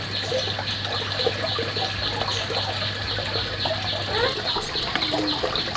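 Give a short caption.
Banana leaves crinkling and rustling now and then as hands fold them.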